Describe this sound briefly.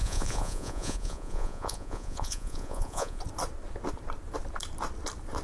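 A person chewing a mouthful of crunchy fries close to the microphone.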